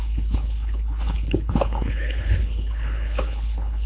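Soft handling noises from rubber Crocs clogs being moved and turned over by hand on a rug: a few scattered light clicks and rubs over a steady low hum.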